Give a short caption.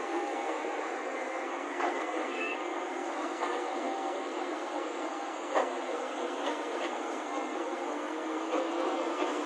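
Diesel engines of a Volvo excavator and Tata dump trucks running steadily, with a few faint knocks, as a loaded tipper truck drives off up a dirt track.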